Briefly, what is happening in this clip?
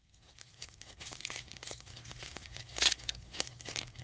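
Giraffe browsing in a tree, tearing and stripping leaves from the branches.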